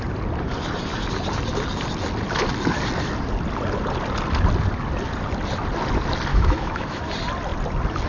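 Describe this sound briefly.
Wind buffeting the microphone over the wash of shallow water, with gusts of hiss that come and go.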